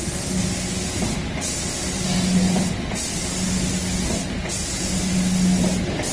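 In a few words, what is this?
spray gun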